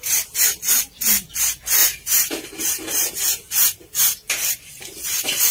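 Aerosol cleaner spray can fired in short, quick hissing bursts, about three a second, onto a motorcycle's plastic fuel pump and filter assembly. It is cleaning the fuel pump assembly.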